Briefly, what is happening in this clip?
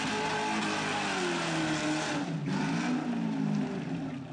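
Holden Commodore engine held at high revs through a burnout, with the spinning tyres hissing.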